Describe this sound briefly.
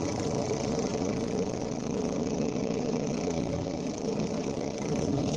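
Citroën Xantia 2.0 HDi's four-cylinder common-rail turbodiesel being started: a short burst of cranking pulses.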